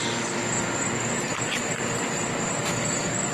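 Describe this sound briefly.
A sheet of paper handled in the hand.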